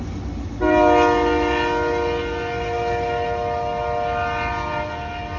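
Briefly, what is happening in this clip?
Freight train's diesel locomotive horn blowing a series of blasts.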